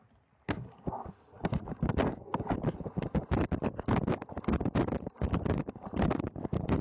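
Loud, rapid, irregular knocking and rattling, with wind on the microphone, starting suddenly about half a second in: a bike-mounted camera jolting as a cyclocross bike rides over bumpy grass.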